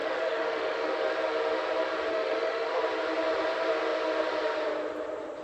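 Steam whistle of Nickel Plate Road 765, a 2-8-4 Berkshire steam locomotive, sounding one long steady blast of several notes at once, which fades away about four and a half seconds in.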